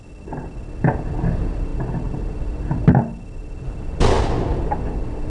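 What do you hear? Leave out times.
Handling noise of plastic toy figures and the camera: a few separate knocks and thumps as the toys are moved on the floor.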